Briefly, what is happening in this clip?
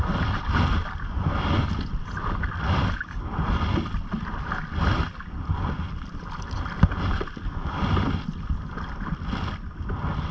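Canoe paddling: the paddle blade dips and pulls through lake water, with frequent small splashes and water lapping at the hull, over a steady low rumble of wind on the microphone.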